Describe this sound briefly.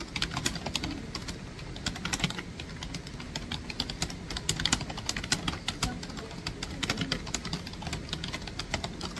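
Fast, irregular typing on a computer keyboard.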